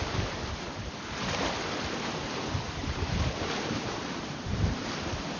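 Wind buffeting the microphone over the rush of waves along a sailing yacht's hull, swelling and easing every second or two.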